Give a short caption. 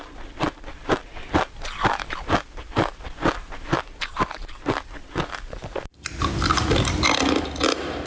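Ice bitten and chewed close to the microphone. First crushed ice crunches in rapid, crisp cracks.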